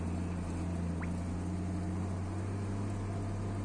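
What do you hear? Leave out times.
Car engine running steadily with a low drone, heard from inside the cabin.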